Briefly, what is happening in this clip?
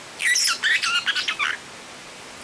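Pacific parrotlet calling.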